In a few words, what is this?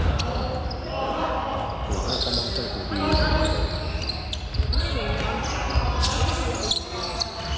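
basketball game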